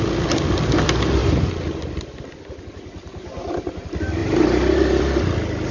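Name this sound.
scooter engine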